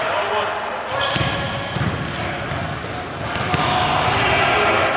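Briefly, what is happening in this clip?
Basketballs bouncing repeatedly on a hardwood gym floor and off the rim and backboard during three-point shooting, as a run of sharp thuds that echo around the hall, with voices talking over them.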